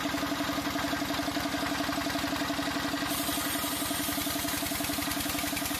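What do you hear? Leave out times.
Sawmill saw machinery running with a loud, steady hum at a constant pitch while a squared timber is fed through it.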